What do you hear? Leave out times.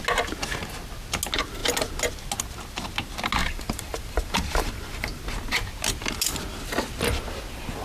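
Hand tools and metal parts clinking and knocking irregularly during work on the engine.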